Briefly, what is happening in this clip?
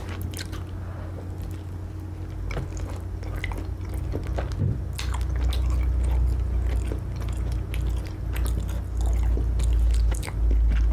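Close-miked chewing and biting of thin-crust shrimp and pineapple pizza, with wet mouth clicks and crunches throughout.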